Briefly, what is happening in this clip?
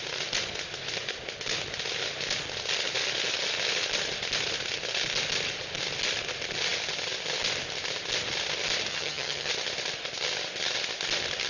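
Fireworks display: a dense, unbroken barrage of firecrackers going off in rapid succession at ground level, with aerial shells bursting, a continuous run of cracks and bangs without pause.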